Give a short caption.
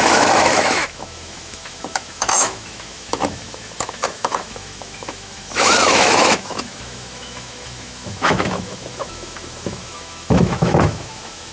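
Cordless drill with a socket spinning out bolts in three short runs, the motor whining while it turns. Between the runs come small clicks and clinks of metal bolts and parts being handled.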